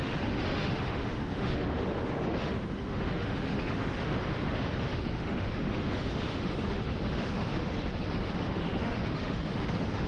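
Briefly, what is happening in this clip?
Loud, steady wind roar buffeting the microphone of a Honda CB300 motorcycle held near its top speed of about 135 km/h in sixth gear, with no distinct engine note standing out.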